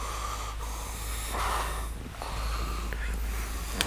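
A person snoring, slow breaths swelling and fading a couple of times, over a steady low hum.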